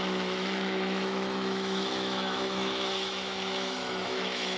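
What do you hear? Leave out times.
Dodge Ram's 5.9-litre inline-six Cummins turbo-diesel running at full throttle under load while pulling a weighted sled.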